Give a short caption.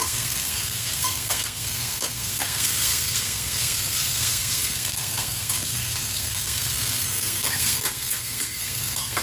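Hiroshima-style okonomiyaki, squid, shrimp and pork sizzling steadily on a hot teppan griddle. Metal spatulas click and scrape against the griddle plate now and then, in small clusters.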